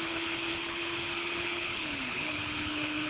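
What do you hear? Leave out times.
Suzuki Katana's inline-four motorcycle engine running through a Super Combat aftermarket muffler at a steady cruise, over heavy rushing wind noise.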